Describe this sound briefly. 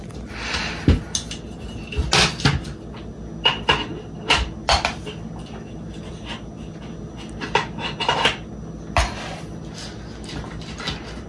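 AR-15 rifle parts being handled and fitted back together: irregular metallic clicks, clacks and knocks as the upper and lower receivers and small parts are worked.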